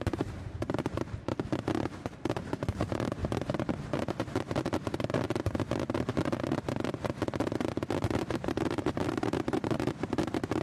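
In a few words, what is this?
fireworks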